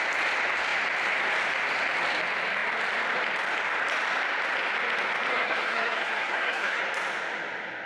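Spectators applauding, many fast claps that fade away about seven seconds in, followed by a sharp knock of a table tennis ball near the end.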